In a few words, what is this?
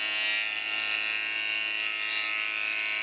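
planer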